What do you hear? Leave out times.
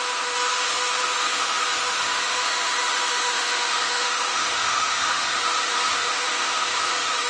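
Wire wheel brush on a power tool spinning against cast copper bars and coins held in a vise, wire-brushing the dark scale off the fresh castings. A steady motor whine at one pitch under a continuous scratchy hiss.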